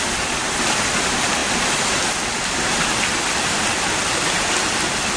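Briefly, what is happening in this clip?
A small waterfall, a thin stream of water falling down a rock face and splashing onto stones, making a steady hiss of falling water.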